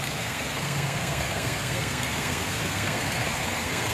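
A steady, even outdoor hiss with a few faint scattered ticks, like light rain.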